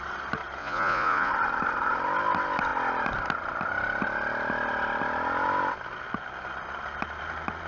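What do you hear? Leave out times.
Small engine of a motorised bicycle running under way, its pitch rising and falling with the throttle.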